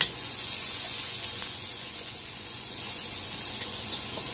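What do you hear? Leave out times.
Diced onion and minced garlic sizzling in a wok as a steady high hiss, stirred with a wooden spoon that scrapes and knocks against the pan now and then.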